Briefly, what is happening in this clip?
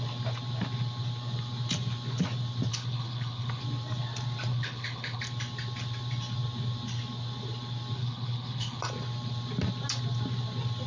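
Eating sounds from someone having chicken broth and rice by hand: chewing, fingers working rice in a plastic container, and sipping broth from a bowl, with several sharp clicks and knocks of dishes. A steady low hum runs underneath.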